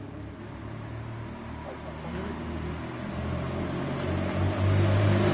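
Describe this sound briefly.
Motor vehicles passing close on the race route, an escort motorcycle among them.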